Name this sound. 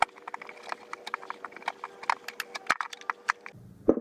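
engine mount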